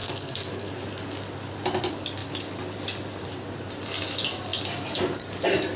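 Batter-coated bitter gourd chops deep-frying in hot oil in a steel kadai: a steady sizzle full of fine crackling pops. A few louder scrapes come from a wire spider strainer moving in the pan as the chops are turned over.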